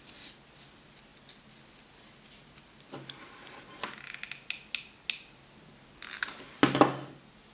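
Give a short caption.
Small cut paper pieces handled on a tabletop: scattered light ticks and short paper rustles.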